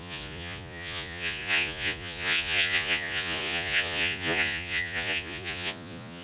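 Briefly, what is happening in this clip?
A KitKat bar's wrapper being torn and peeled open by hand: a run of sharp, irregular crinkles and crackles.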